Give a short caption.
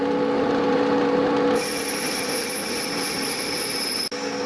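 Metal lathe running while machining a Meehanite cast-iron bar, a steady whine of several tones over a grinding hiss.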